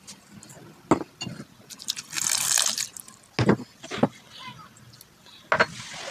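Sugar tipped from a measuring spoon onto diced apples in a small saucepan, with a short hissing pour, then three sharp knocks of the spoon against the pan. Near the end liquid is poured in with a soft hiss.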